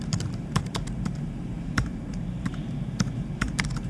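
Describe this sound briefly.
Computer keyboard being typed on: a run of irregular key clicks with short pauses, a line of code being entered.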